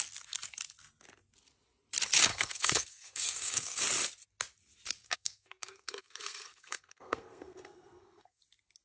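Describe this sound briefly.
Foil wrapping on chocolate bars being torn open and crinkled, in several loud crackling bursts.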